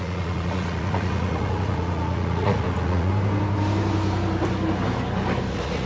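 1963 Chevrolet pickup's engine running steadily, heard from inside the cab, with a few light clicks.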